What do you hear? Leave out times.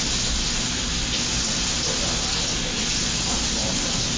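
Food sizzling in hot oil in a frying pan, with a few light clicks and scrapes of a utensil.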